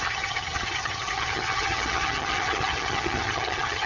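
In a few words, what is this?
turkey fryer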